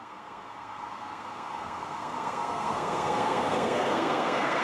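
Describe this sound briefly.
A train approaching and passing.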